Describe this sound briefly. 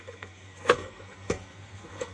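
Hard plastic parts of a Kärcher WD 3 wet-and-dry vacuum knocking and clicking as its motor cover is handled and fitted onto the motor base. There are a few sharp knocks.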